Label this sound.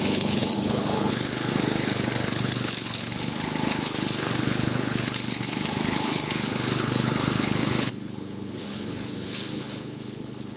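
lawn mower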